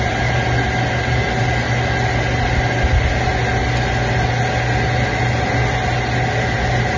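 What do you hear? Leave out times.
Steady machine drone.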